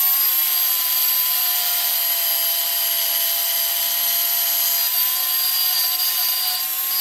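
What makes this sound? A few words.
power tool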